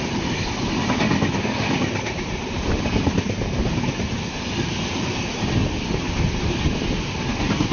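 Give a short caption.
Express train of red LHB coaches behind a WAP-7 electric locomotive passing at speed on the adjacent track, very close: a continuous rumble and clickety-clack of wheels over the rail joints.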